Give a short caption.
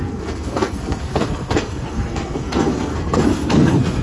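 Passenger train running along the line, heard from an open carriage window: a steady rumble of the wheels on the rails with many sharp clicks as they cross rail joints.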